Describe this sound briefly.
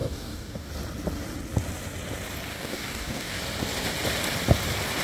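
Footsteps on loose stones.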